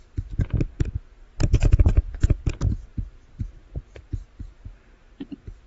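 Irregular clicks and soft low thumps from a computer being worked, with a dense run of them about one and a half to two and a half seconds in.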